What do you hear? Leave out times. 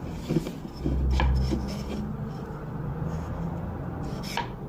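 Small MDF and wooden jig parts being handled by hand, with a few sharp knocks and clicks of wood on wood over soft handling noise.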